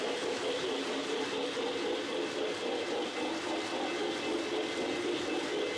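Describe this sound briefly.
O-gauge model trains running on the layout track.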